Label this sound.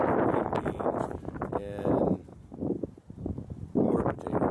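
wind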